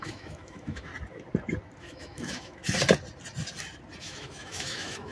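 Handling noise from a phone being moved about in the hand: irregular rubbing and scraping with a few clicks, the loudest scrape a little over two and a half seconds in.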